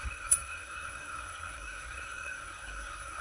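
A few faint computer mouse clicks, two in quick succession shortly in and one near the end, over a faint steady hum.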